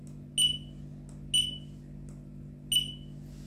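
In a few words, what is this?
barcode scanner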